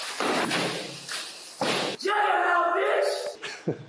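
Men laughing without words: several breathy bursts of laughter, then a drawn-out voiced sound held for over a second, about two seconds in.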